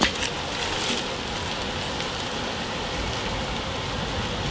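Outdoor ambience: a steady low rumble with a light rustle of a paper bag being handled, and one sharp click about a third of half a second in.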